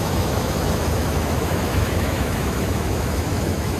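Mountain creek running high after rain and snow, rushing steadily over boulders in whitewater cascades.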